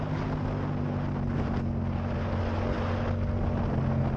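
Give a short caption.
Yamaha MT-07's parallel-twin engine through a Mivv Delta Race exhaust, heard from the rider's seat under way.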